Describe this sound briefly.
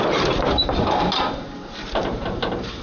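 A heavy tree stump being hauled onto a utility trailer's steel mesh ramp gate: wood knocking and scraping on metal.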